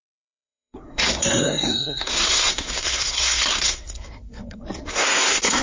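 Coins dropping and clinking together, with ringing metallic tones, in several bursts starting about a second in.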